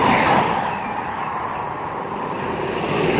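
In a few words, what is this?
passing vehicle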